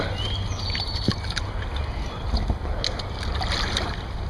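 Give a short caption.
A person in waders sloshing and splashing through shallow muddy creek water and pushing through brush.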